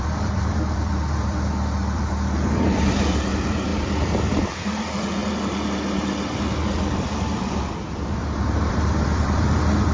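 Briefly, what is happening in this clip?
A 40 hp EFI Pro-Drive mud motor runs hard under load as the boat pushes through thick water hyacinths.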